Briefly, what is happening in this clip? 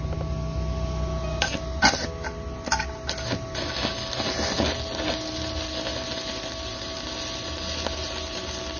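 Stick welding with a 2.5 mm E6013 rod on a Weweld ARC 220 inverter welder.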